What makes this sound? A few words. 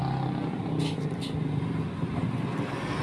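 motorcycle engine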